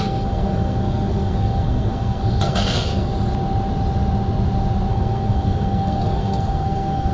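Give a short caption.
Kitchen work noise: a steady rumble with a thin steady whine through most of it, and scattered clicks and knocks from handling noodles, pots and utensils.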